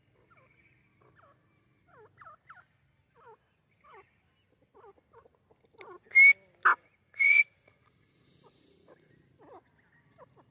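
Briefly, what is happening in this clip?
Grey francolin calling.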